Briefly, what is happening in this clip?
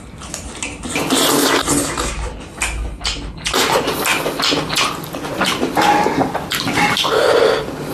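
Close-miked eating sounds: wet, squelching sounds of rice and gravy being mixed by hand in a stainless steel bowl, with chewing and many short sharp clicks.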